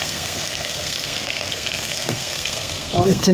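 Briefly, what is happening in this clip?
Pieces of wild duck and chopped vegetables frying in an aluminium pot: a steady sizzle with scattered small crackles.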